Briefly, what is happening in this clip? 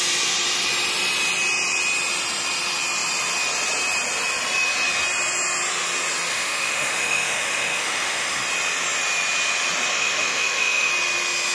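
Hecht 745 electric garden tiller running, its motor and worm gearbox giving a steady high whine over the rasp of the tines churning loose soil.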